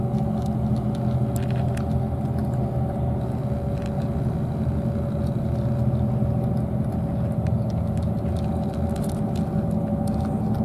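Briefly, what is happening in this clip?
Steady low mechanical hum holding several constant pitches, with faint scattered clicks of cats crunching dry kibble from plastic dishes.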